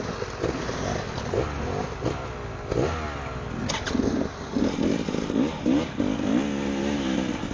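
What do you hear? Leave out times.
Dirt bike engine heard from the rider's helmet, revving up and dropping back again and again as the bike is ridden along a gravel trail.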